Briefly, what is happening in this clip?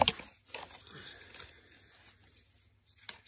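A deck of oracle cards handled on a table.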